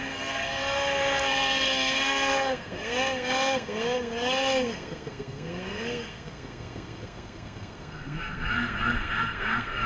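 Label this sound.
snowmobile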